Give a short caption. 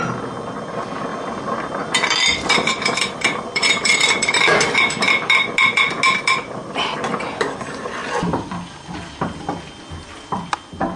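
Kitchen utensils clinking and scraping against dishes.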